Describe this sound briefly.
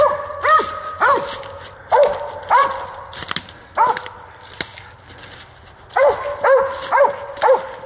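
A treed squirrel dog barking at the base of a tree: repeated short barks in bursts of two to four with pauses between, the tree bark that tells the hunter a squirrel is up that tree.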